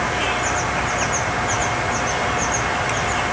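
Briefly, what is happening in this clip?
Small birds chirping: a steady run of short, high chirps.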